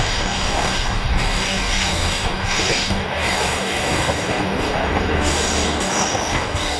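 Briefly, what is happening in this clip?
The Ghan's stainless-steel passenger carriages rolling away around a curve: wheels clacking on the rails with a high wheel squeal.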